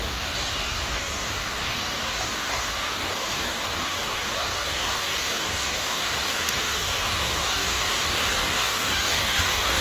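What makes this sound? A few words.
fountain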